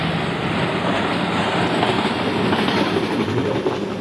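A rail vehicle running along the track: a steady running noise with a low hum.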